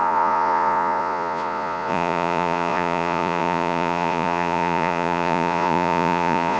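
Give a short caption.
Workshop machine running with a steady high whine over a rough mechanical noise.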